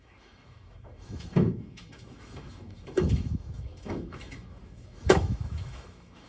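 Three sharp knocks, each with a short ring-out, about a second and a half to two seconds apart. The last, a little past five seconds in, is the loudest.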